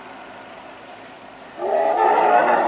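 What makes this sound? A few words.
elephant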